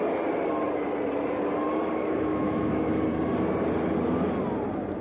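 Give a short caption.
Echo PB-580 backpack leaf blower's two-stroke engine running at idle.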